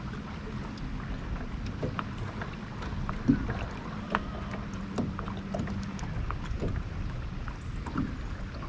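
Sounds of a small fishing boat sitting on the water: a steady low rumble with scattered small clicks and knocks, the sharpest knock a little over two and a half seconds in, and a faint steady hum through the middle.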